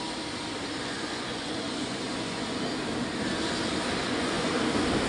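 Electric locomotive approaching along the track, a steady rushing rumble that grows gradually louder as it nears.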